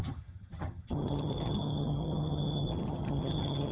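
Outdoor night ambience starting abruptly about a second in: a steady low background rumble with a thin, high steady whine held over it that drops out briefly near the end. A couple of faint clicks come before it.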